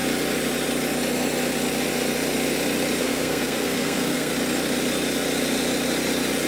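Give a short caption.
Kohler engine on a Woodland Mills HM122 portable band sawmill.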